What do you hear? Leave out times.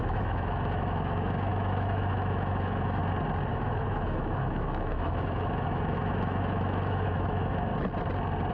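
Small motorcycle's engine running steadily, heard from a helmet-mounted camera, with a constant rush of wind and road noise over it.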